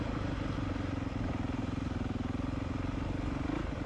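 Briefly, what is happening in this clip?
Honda CRF450RL's single-cylinder four-stroke engine running loud, heard from the rider's seat, its note rising and falling as the throttle opens and closes.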